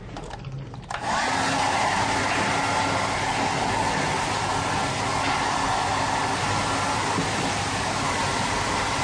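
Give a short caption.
A steady rushing hiss with a faint whine, typical of running shower water or a hair dryer.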